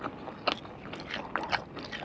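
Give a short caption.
Close-miked biting and chewing of a chewy spicy Chinese gluten-strip snack (que cay / latiao) pulled off a skewer.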